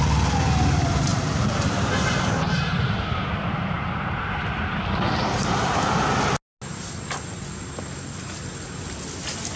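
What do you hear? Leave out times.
Steady outdoor background noise of motor traffic.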